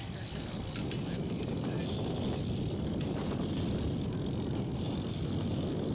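Wind buffeting the microphone over the rumble of BMX tyres rolling on skatepark concrete, with a few light clicks about one to two seconds in.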